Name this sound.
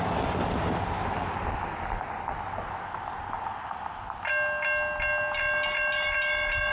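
crossing bell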